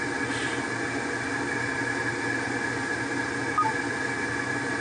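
Steady mechanical background hum made up of a few held tones, with a brief short chirp a little under four seconds in.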